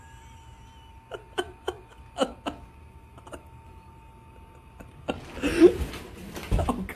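A few short sharp clicks, then a man laughing hard in loud, breathy bursts for the last couple of seconds.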